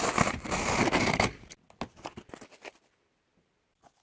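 Scissors slitting the packing tape along a cardboard box's seam: a continuous tearing run of about a second and a half. It is followed by a few light knocks and rustles of the cardboard flaps being handled.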